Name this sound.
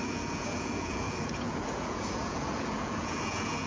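camera zoom motor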